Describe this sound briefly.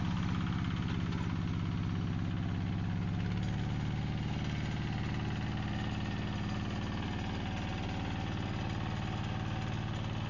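Yanmar two-wheel hand tractor's single-cylinder diesel engine running steadily under load as it plows a flooded rice paddy. The engine grows slowly fainter as the tractor moves away across the field.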